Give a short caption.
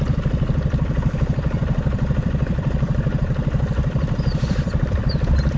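Small boat's motor running steadily at low speed: an even low hum with no change in pitch.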